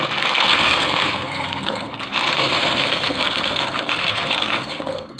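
Small coloured pebbles pouring from a plastic container into a cut-glass vase, a continuous rattle of stones hitting the glass and each other. It eases briefly about one and a half seconds in, picks up again, and stops near the end.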